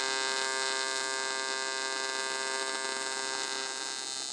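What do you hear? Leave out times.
AC TIG welding arc set to 120 Hz and 73% negative balance, buzzing steadily with an even hum while stainless steel is fused to aluminum with 308L stainless filler.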